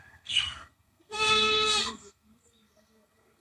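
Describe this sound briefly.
An animal calling.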